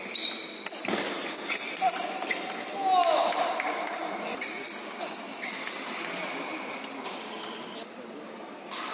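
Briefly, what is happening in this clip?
Table tennis ball clicking off rackets and table in rallies, many sharp knocks with short ringing pings, echoing in a large hall.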